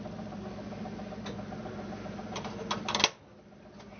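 A saucepan taken off a stovetop and kitchen bottles handled: a few clinks and knocks, the loudest just after three seconds in, over a steady background hum that drops away right after it.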